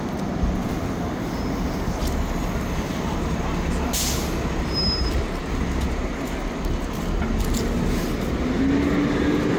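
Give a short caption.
City street traffic at a busy downtown intersection.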